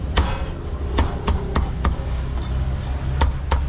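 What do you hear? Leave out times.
Heavy cleaver chopping roast pork on a thick wooden chopping block: sharp single chops, about ten, at an uneven pace, over a steady low hum.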